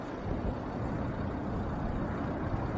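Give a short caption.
Boeing B-52 Stratofortress's eight jet engines at takeoff thrust: a steady, deep rumble as the bomber rolls and lifts off.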